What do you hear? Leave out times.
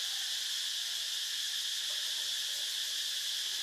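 Cicada singing: a loud, steady, unbroken high-pitched buzz that holds the same pitch and level.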